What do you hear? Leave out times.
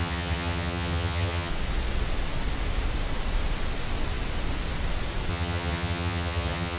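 Loud, steady hiss of static from a nest camera's live audio feed.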